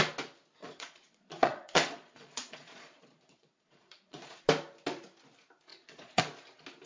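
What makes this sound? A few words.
water bottle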